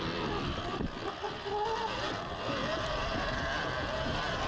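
Two-stroke dirt bike engine, a 2020 TM EN300 TPI, running at low revs while riding slowly, its pitch wavering up and down. A single sharp knock about a second in.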